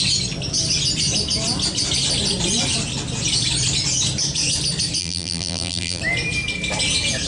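Many caged songbirds singing and chirping together, fast and dense, with a long steady high note near the end.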